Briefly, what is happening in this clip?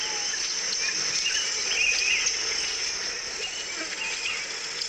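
Dense tropical jungle ambience.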